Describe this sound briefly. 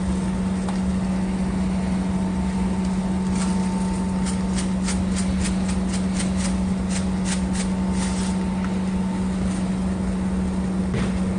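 A steady low hum with kitchen handling noises over it: a few knocks and clicks of a saucepan and a sauce bottle.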